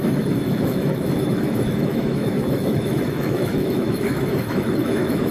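A Cambodian bamboo train (norry) running along the rails at a steady speed, a loud continuous rumble of its wheels and motor.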